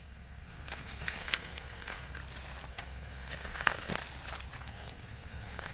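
Rustling of grass and leaves as someone shifts and leans through dense undergrowth, with a few sharp ticks near the middle, over a steady high-pitched insect drone.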